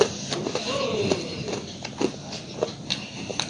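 A child chewing a sweet snack close to the microphone, with irregular small crunching clicks.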